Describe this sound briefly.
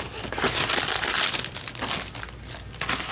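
Plastic wrapping crinkling and rustling as it is handled, an irregular run of small crackles.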